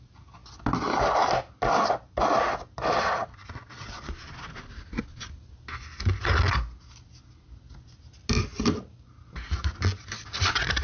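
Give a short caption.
Cardboard box being opened and handled by hand: the lid and card inserts sliding, scraping and rubbing against each other in irregular bursts with short pauses between.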